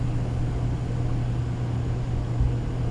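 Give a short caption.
A steady low hum with a few faint, brief clicks scattered through it.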